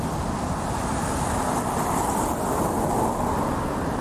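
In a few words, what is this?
traffic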